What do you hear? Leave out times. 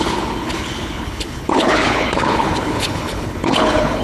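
Tennis rally on a hard court.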